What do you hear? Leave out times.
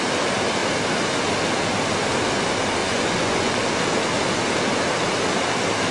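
Rushing river water: a steady, even rush that does not change.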